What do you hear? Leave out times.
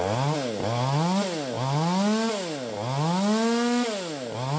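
A Stihl MS 200 T two-stroke top-handle chainsaw being test-run after repair. After some clicks of hands handling the bar and chain.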